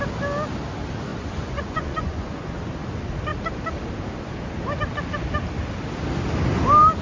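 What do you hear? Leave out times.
A gull calling.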